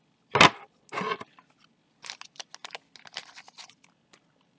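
A sharp knock about half a second in, then a run of crinkling and tearing sounds from wrapping or packaging being handled at the table.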